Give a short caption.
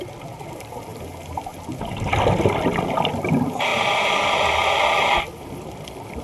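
Scuba regulator breathing heard underwater.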